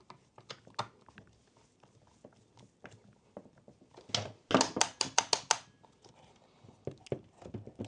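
Hand screwdriver doing up the screws of a hammer drill's plastic handle casing: scattered light clicks and knocks of tool against plastic, with a quick run of sharp clicks for about a second, some four and a half seconds in.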